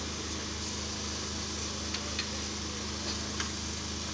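Steady low mechanical hum of a running motor, with a few faint light ticks in the middle.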